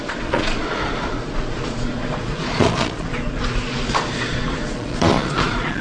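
A few separate knocks and clacks of kitchen containers being handled: salt and pepper containers taken from a cupboard and set down on a countertop, the loudest about four and a half seconds in. A faint steady hum runs underneath.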